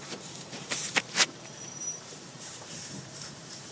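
Low engine and tyre noise inside a Toyota Prado's cabin as it crawls along a rough dirt track, with three sharp clicks or knocks in quick succession about a second in.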